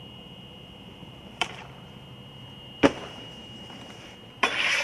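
Snowboard: two sharp knocks about a second and a half apart, then, a little past four seconds in, the board starts a loud, rough scrape across hard snow.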